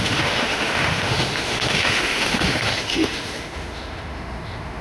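Crackling, rattling ride noise from a bicycle trailer rolling along a gravel towpath, with wind on the microphone. About three and a half seconds in it drops to a quieter outdoor background with a few faint high chirps.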